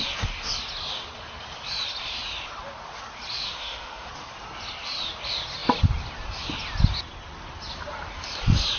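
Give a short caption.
Bow saw cutting through a thin branch in quick, even back-and-forth strokes.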